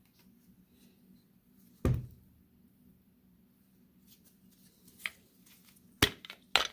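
Metal parts of a disassembled Haldex air brake relay valve handled on a metal workbench: one knock about two seconds in, then a few sharp clicks and taps near the end, over a faint steady hum.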